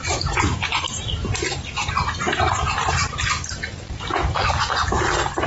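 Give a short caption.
Raccoons chewing and crunching food at close range: a quiet, steady run of quick, crisp crunches.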